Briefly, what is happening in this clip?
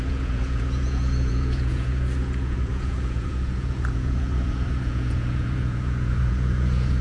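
A steady low mechanical hum, like a motor or engine running, with a faint outdoor background and a few faint ticks.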